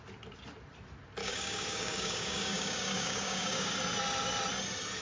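Cordless drill boring a pocket hole with a Kreg stepped bit through a pocket-hole jig into a 1x board: a steady motor whine with the bit cutting wood, starting about one and a half seconds in and stopping just before the end. A few light handling clicks come before it.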